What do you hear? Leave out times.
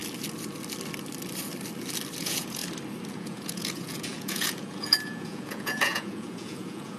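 Ceramic bowls and cutlery clinking against each other and the wooden table in two short clusters and a few later single clinks, with plastic bag crinkling in between, over a steady low background noise.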